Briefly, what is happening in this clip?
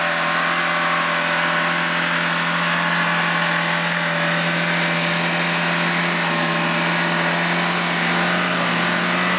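Engine of a Suzuki SJ-series 4x4 pulling steadily in low gear up an off-road track, its pitch nearly constant.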